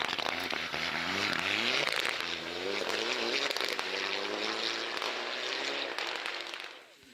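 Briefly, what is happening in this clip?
Rally car engine revved up and down again and again, its pitch rising and falling in repeated bursts, as the car works to drive out after sliding off the snowy stage into the trees.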